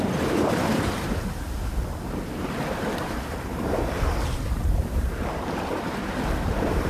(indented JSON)
{
  "title": "Plouézec, France - Navigation voilier - 23.04.22",
  "date": "2022-04-23 12:19:00",
  "description": "Navigation en voilier au large de Paimpol. Allure du prêt, mer relativement calme. Enregistré avec un coupe ORTF de Sennheiser MKH40 coiffées de Rycote Baby Ball Windjammer et d'une Sound Devices MixPre3.",
  "latitude": "48.79",
  "longitude": "-2.94",
  "timezone": "Europe/Paris"
}